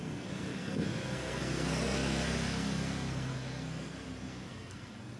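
A motor vehicle passing by, its engine sound swelling and then fading away, with a sharp click about half a second in.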